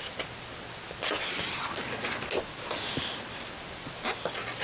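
A page of a glossy photo book being turned: a short papery swish about a second in, then a sharp snap as the page comes down, the loudest sound.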